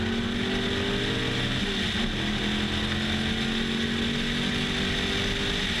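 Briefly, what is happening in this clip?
Sunbeam Tiger's Ford V8 race engine running hard, heard from the open cockpit. Its pitch climbs under acceleration and drops back at upshifts or lifts a few times, over steady wind and road noise.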